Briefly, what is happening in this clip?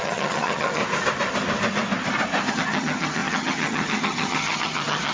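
Model railway train running past at close range: a steady hiss with rapid clicking of the wheels over the rail joints.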